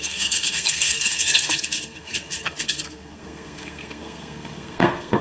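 Whole coffee beans pouring from a plastic cup into the stainless steel hopper of a Vivaant manual hand burr grinder: a dense rattle of beans on metal that thins to a few last beans and stops about three seconds in. Near the end, two sharp knocks, the loudest sounds.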